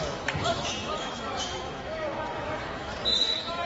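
Volleyball gym ambience: chatter of players and spectators and balls bouncing on the court. Near the end comes a short, high referee's whistle signalling the serve.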